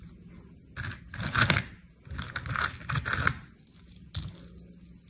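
Handling noise of jewellery: scratchy rustling as earrings are picked out of a basket and a pair of large silver earrings is pulled apart, in two bursts in the first half, followed by a few light metal clicks.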